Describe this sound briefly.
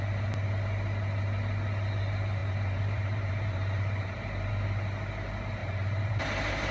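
Diesel-electric freight locomotive running with a steady low engine hum.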